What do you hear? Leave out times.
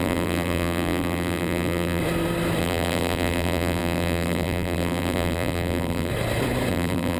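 A speedway midget car's engine heard from on board while it laps a dirt track, running hard with its pitch rising and falling over and over as it goes round.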